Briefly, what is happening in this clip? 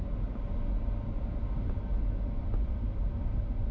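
Steady low rumble of a car driving over a rough dirt and gravel road, heard inside the cabin.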